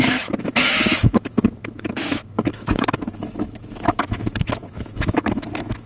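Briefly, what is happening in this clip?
Rubber feet being peeled off the plastic base of a Revitive circulation booster.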